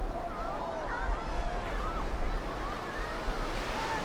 Gongliao, New Taipei City - Beach
29 June 2012, 15:28